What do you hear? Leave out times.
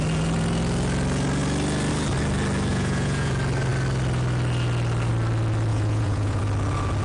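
Stock car V8 engine heard from inside the cockpit at speed on the track, loud and continuous.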